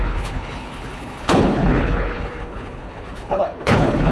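Two gunshots at an indoor shooting range, about one and a half seconds in and again near the end, each a sharp crack followed by a long echo in the range's hall.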